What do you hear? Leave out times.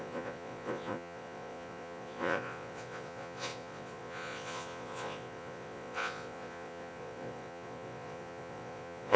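Small ticks and taps of a brush scrubbing over the ball pads of an Xbox GPU chip. A few louder knocks from handling on the bench follow.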